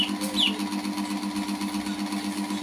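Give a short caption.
Ducklings peeping in quick runs of short, high peeps, over a steady low hum.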